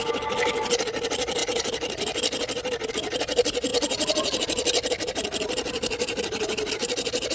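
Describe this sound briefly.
Hand-held equine dental float (rasp) scraping in rapid back-and-forth strokes over a donkey's cheek teeth, filing down a sharp hook on a tooth.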